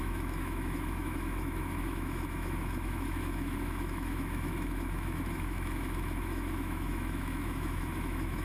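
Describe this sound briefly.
Motorcycle riding steadily at cruising speed: an even engine drone mixed with loud wind rush on the microphone, with no gear changes or revving.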